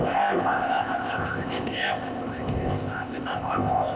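Distant voices of players calling out across an outdoor football pitch, with scattered short shouts.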